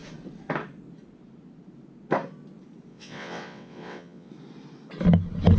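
Two sharp knocks, about a second and two seconds in, as a piece of wood and a stainless propeller are set down on a concrete floor, with some rustling after. Near the end, loud low rumbling thumps of the camera being handled and moved.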